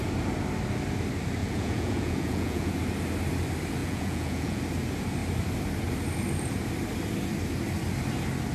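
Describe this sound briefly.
Steady drone of a formation of helicopters flying overhead at a distance, rotor and engine noise blended into one continuous rumble.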